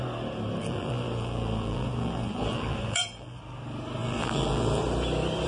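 A person quietly chewing a mouthful of instant noodles, with a single sharp clink about two and a half seconds in and a couple of fainter ticks around it.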